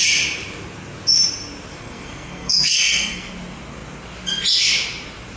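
A bird chirping in four short, high calls about a second or two apart.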